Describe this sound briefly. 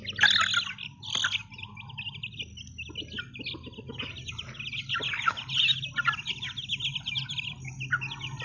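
Chicks peeping rapidly and near-continuously, with occasional clucks from adult chickens.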